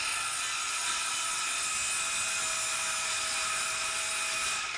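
Cordless circular saw running at full speed, cutting through a wooden shovel handle with a steady high whine. It winds down and stops near the end.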